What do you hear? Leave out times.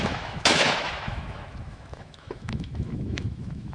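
About a dozen gunshots from a kneeling shooter at a barricade.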